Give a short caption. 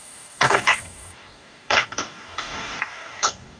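Typing on a computer keyboard.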